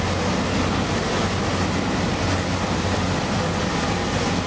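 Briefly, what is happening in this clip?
Passenger ferry underway: a steady low engine drone under the rushing hiss of the churning wake, with wind on the microphone.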